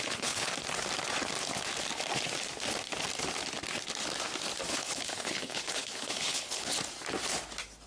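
White packing paper crinkling and rustling as it is rummaged through and pulled out of a cardboard box, a thick run of small crackles that dies down near the end.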